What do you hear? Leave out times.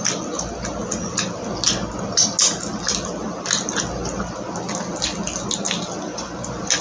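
Close-miked eating of butter garlic shrimp: wet chewing and sharp, irregular mouth clicks and crackles.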